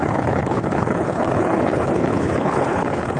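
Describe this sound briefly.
Steady rushing wind noise on the microphone mixed with the running noise of a moving vehicle travelling along a paved road.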